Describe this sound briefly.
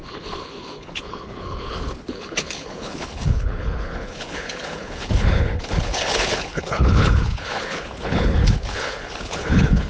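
A hiker's footsteps on a dirt and rock trail with rustling and handling noise, in uneven bursts with irregular thumps and low rumbles.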